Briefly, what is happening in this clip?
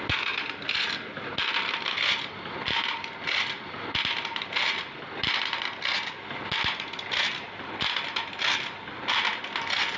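Automatic saw-sharpening machine grinding a steel saw blade tooth by tooth. The abrasive wheel strikes each tooth with a short metallic grind, repeating in a steady fast rhythm with mechanical clicking.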